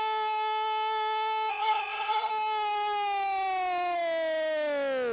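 A man's voice holding one long, loud note for about five and a half seconds. It sinks steeply in pitch as it trails off near the end: a kabaddi commentator's drawn-out shout.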